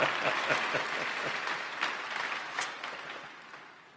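Large audience applauding, the clapping fading away steadily over about four seconds until it has nearly stopped.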